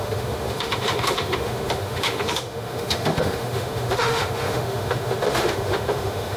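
Short plastic clicks, snaps and rattles as the plastic housing of an HP Officejet scanner is pried and worked apart by hand, a dozen or so in irregular clusters, over a steady faint hum.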